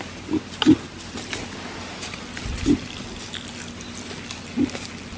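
Piglets grunting softly: about five short grunts, the loudest about half a second in and about two and a half seconds in.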